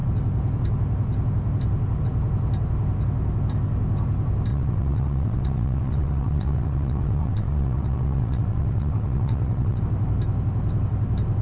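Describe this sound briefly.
Tanker truck's diesel engine and road noise heard from inside the cab while driving slowly.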